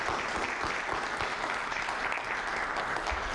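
A small audience applauding: many hands clapping steadily, dying away near the end.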